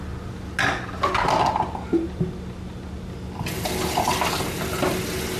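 Plastic measuring cups clattering into a stainless steel sink about half a second in, then the kitchen tap is turned on about three seconds in and runs steadily into the sink.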